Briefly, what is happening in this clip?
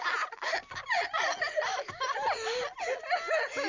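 Wordless human voice sounds in short broken bursts with wavering, rising and falling pitch, like laughing or snickering.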